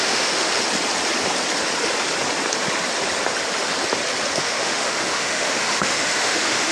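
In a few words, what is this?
stream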